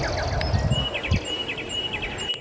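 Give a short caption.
Small birds chirping in quick repeated trills.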